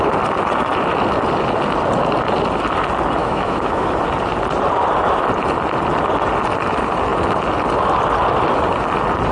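Bicycle tyres rolling over a loose gravel path: a steady gritty rustle with scattered small clicks of stones under the wheels.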